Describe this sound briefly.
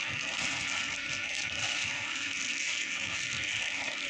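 Plastic carrier bag and aluminium foil crinkling and rustling as they are handled and unwrapped.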